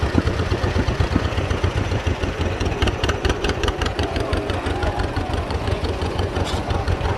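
John Deere Model M tractor's two-cylinder engine running at low speed with a steady, rapid low beat as it pulls a passenger wagon.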